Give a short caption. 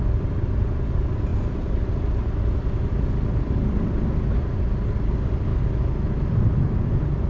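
Road traffic and a car's engine and tyre noise.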